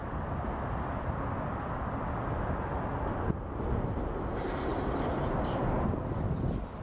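Steady, noisy rumble of a SEPTA Rotem Silverliner V electric multiple-unit train approaching from a distance, mixed with road traffic crossing the overpass.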